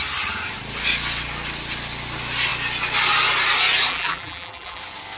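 Thin high-pressure water jet from a small DC diaphragm pump sprayer hissing onto a scooter's exhaust and plastic bodywork, with the pump's electric motor humming steadily. The spray is loudest a little before the end, and the hum stops near the end.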